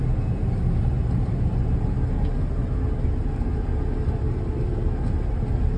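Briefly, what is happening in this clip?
Combine harvester running steadily while cutting soybeans: a muffled, low engine and machinery drone as heard from inside the cab.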